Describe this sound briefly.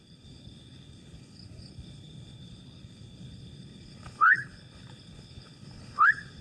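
Short, loud, rising whistled calls in groups: three notes.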